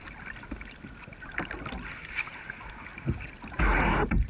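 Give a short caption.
Kayak paddling on a calm river: water trickling and dripping off the paddle, with small splashes from the strokes.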